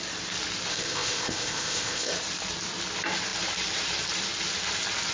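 Brinjal pieces and crushed garlic sizzling in hot oil in a frying pan while being stirred with a spatula. The spatula knocks against the pan three times, about a second apart.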